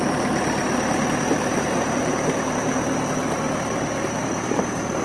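Massey Ferguson tractor's diesel engine running steadily at low speed while it pulls a cassava digger through the field.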